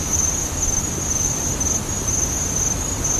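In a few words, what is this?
cricket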